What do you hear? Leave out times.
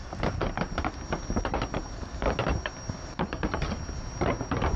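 Riding noise from a Gotway MCM4 electric unicycle, picked up by a camera mounted close to its wheel: a steady rush of wind with many irregular clicks and knocks as the wheel rolls over the joints of paving slabs, and a faint high steady whine.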